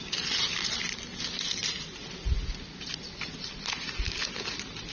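Dry leaf litter crackling and rustling as gloved hands and a knife dig and cut a mushroom out of the ground. There are many small clicks and two low thumps in the second half.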